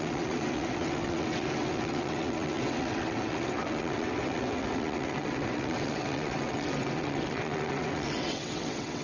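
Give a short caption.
Heian SR-331P CNC router running, with a loud, steady machine noise and a constant hum from its motors.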